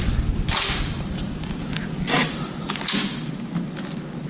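Drywall taping knife spreading joint compound on a wall: several short scraping swipes, with a sharp tap about three seconds in.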